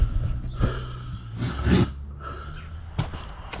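A man breathing out heavily, with a few light knocks and rustles from the camera being handled.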